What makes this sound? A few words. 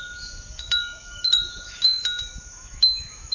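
wind chime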